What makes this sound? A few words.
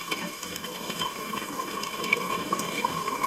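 water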